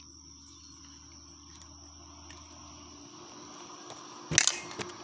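Steady high chirring of crickets with a low hum beneath it; about four seconds in, a sharp knock followed by a few fainter clicks.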